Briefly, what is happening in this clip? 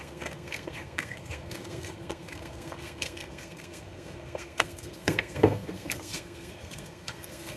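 Steel scissors snipping through paper: irregular short cuts and paper rustle as a circle is cut out, with a few sharper, louder clicks.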